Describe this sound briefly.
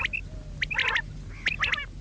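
Grey francolin calling: loud, harsh calls repeated over and over in quick clusters with short pauses between them, over a faint steady low hum.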